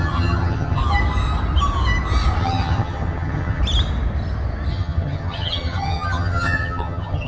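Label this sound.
birds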